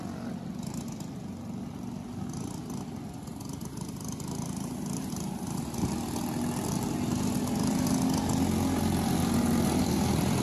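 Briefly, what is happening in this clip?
Car cabin road noise while driving: a steady low rumble.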